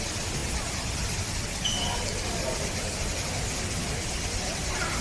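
Steady background hum with faint, distant voices murmuring, and one brief high note about one and a half seconds in.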